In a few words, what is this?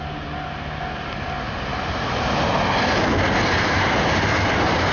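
train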